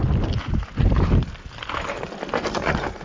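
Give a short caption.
Mountain bike rolling down a loose, rocky trail: tyres crunching over stones and the bike rattling over the bumps.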